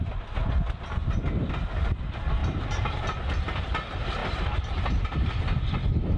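Steam train passing close by: the M7 tank locomotive 30053 and its coaches, wheels clicking rapidly over the rail joints, with wind rumbling on the microphone.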